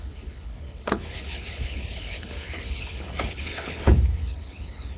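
Wind buffeting the microphone with a steady low rumble, broken by a few faint clicks and a dull thump about four seconds in.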